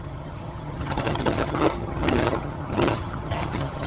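Corn chips loaded with cheese dip being bitten and chewed: a rapid, irregular run of crisp crunches.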